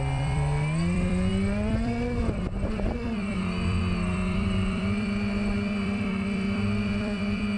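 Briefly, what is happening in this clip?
DJI F450 quadcopter's brushless motors and propellers whining, heard from the onboard camera.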